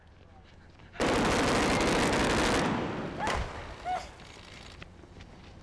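Staged pyrotechnic explosion on a film set: a loud blast starts about a second in, holds for nearly two seconds and then dies away, followed by a sharp crack and a few short shouts.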